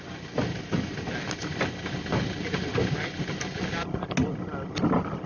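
Game-drive vehicle's engine idling faintly, with scattered clicks and knocks.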